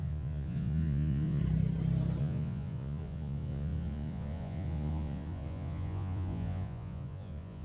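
Low engine hum, loudest about two seconds in and fading out near the end.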